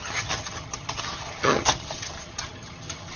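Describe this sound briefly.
Boots climbing a snow-covered metal ladder: irregular crunches and knocks as snow packed on the rungs is stepped on and knocked loose, over a steady low rumble.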